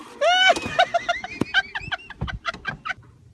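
A person's high-pitched cackling laugh: one long whooping cry just before half a second in, then a quick run of short hee-hee bursts that trail off before the end, with a couple of sharp knocks among them.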